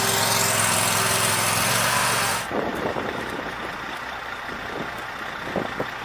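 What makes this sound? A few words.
machine engine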